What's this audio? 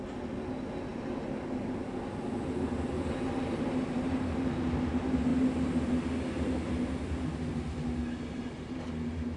Soundscapes > Urban
Recorded 14:43 14/04/25 Standing in a small street to the side of the railway, often used as a shortcut by pedestrians. Nearby is the central train station. In front are 3 excavators moving and scraping rocks, part of a rebuilding of the approach leading into town. There’s also a noisy air conditioning of a commercial building. Zoom H5 recorder, track length cut otherwise unedited.